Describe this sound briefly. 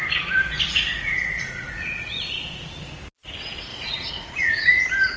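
Songbirds chirping and singing over a faint hiss: many short, quick calls and whistled glides.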